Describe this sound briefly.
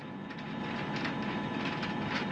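Steady whir and hum of the International Space Station's cabin ventilation fans and equipment.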